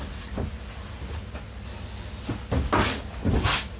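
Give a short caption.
A few soft knocks and rustles from handling large plastic water bottles and shifting on an exercise mat.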